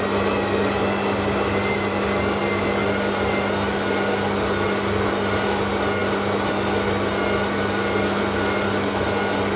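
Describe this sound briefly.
Hisense front-loading washing machine on its spin cycle, the drum motor running with a steady hum and a higher whine.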